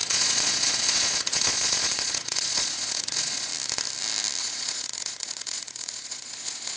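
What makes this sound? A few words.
welding arc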